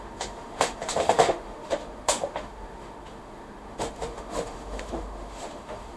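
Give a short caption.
Irregular clicks, taps and knocks of small plastic plant pots and plastic covers being handled while potting up seedlings, bunched into two busy spells.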